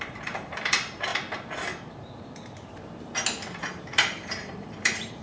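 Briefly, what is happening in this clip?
Steel engine-mount bolts and nuts being worked loose and pulled from a Honda CX500 motorcycle frame: a run of irregular metallic clicks and clinks, some ringing briefly.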